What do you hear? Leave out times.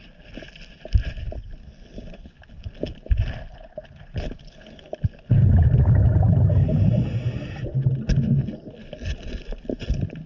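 A scuba diver breathing through a regulator underwater: four long rumbling bursts of exhaled bubbles, with a short hiss of inhaling between them. Scattered small clicks and knocks run through it.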